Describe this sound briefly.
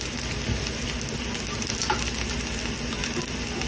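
Thin-shaved ribeye coated in cornstarch frying in hot oil in a nonstick skillet: a steady sizzling hiss with scattered pops and crackles.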